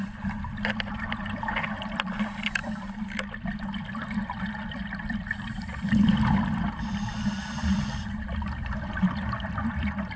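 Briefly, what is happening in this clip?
Underwater sound of scuba breathing.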